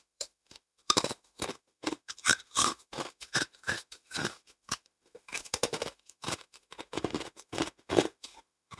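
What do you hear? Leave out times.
Hard ice being bitten and chewed close to the microphone.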